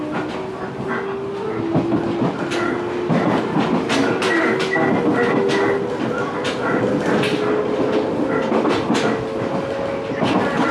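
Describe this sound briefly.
Fukuoka City Subway 1000N series electric train heard from inside the car, pulling away from a stop.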